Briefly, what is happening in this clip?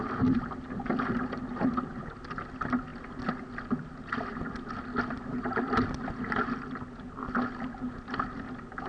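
Ocean ski (surfski) paddled through choppy sea: water rushing along the hull, with frequent irregular sharp slaps and splashes of the hull and paddle blades on the chop.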